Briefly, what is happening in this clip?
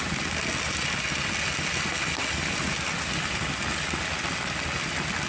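Pork steaks on a gridiron and mushrooms in a cast-iron skillet sizzling steadily over an open wood fire.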